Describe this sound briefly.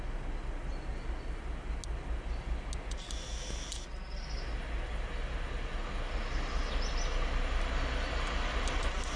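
Diesel locomotive hauling a passenger train.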